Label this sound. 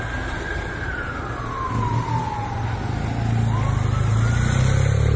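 siren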